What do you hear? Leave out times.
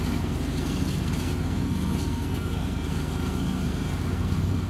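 Cub Cadet 2084 garden tractor's engine running steadily under load while mowing with a 60-inch Haban deck, a loud low hum that swells and eases slightly.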